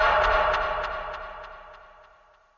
Sound effects > Other mechanisms, engines, machines
tickC echo slowed reverb
One of multiple variations. Meant to work as a slow down/ rewind effect.
clacking, clock, tick-tock, echo, time, ticks, seconds, minute, down, ticking, hand, reverb, slow, rewind